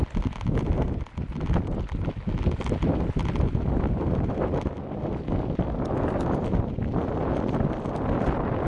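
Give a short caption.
Wind buffeting the microphone while a mountain bike rides over a rough dirt and gravel trail, with a constant noise and frequent short rattles and knocks from the bumpy ground.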